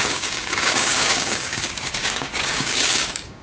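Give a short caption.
Clear plastic film over a diamond-painting canvas crinkling as a hand presses and handles it.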